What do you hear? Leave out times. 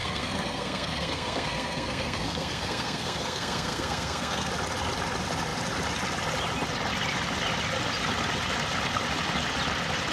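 Small rock waterfall splashing steadily into a koi pond.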